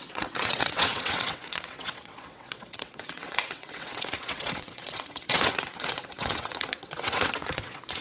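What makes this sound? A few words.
plastic bag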